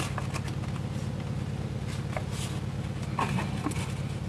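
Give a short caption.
Sheet of origami paper rustling and crinkling as fingers fold and press down creases.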